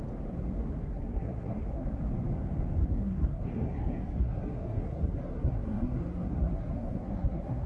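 Boeing 777-200ER's jet engines heard from afar on approach: a steady low rumble with a faint whine above it. Irregular low thumps of wind on the microphone come in from about three seconds in.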